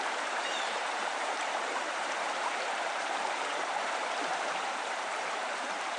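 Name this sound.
waterfall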